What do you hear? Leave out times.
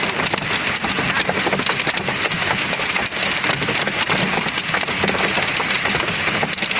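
Heavy hailstorm with rain, heard from a car: a dense, steady clatter of countless hailstones striking, with no let-up.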